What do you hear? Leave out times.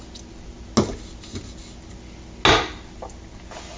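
Metal espresso tools being handled: sharp clinks and knocks as a leveling tamper and portafilter are lifted and set down.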